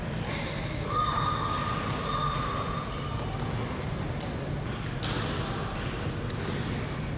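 Badminton hall ambience: a steady murmur and rumble of a busy hall, with scattered sharp hits and thuds from play on the courts. A high squeak is held for about a second and a half, starting about a second in.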